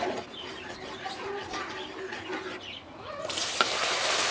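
Milk poured into hot melted, caramelized sugar in an aluminium wok, setting off a sudden, loud sizzling hiss about three and a half seconds in, with a single sharp click soon after.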